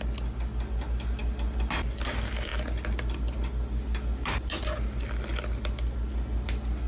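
Metal spoon scooping mayonnaise and knocking it off into a pot of pasta: soft squelches and small clicks, with two sharper knocks about two seconds in and about four and a half seconds in, over a steady low hum.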